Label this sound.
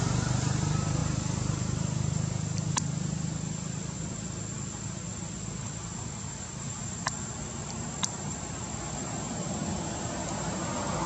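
ambience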